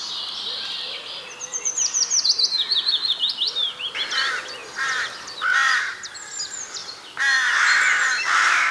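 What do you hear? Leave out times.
Morning bird chorus: many wild birds singing and calling together, with loud bursts of calls coming and going.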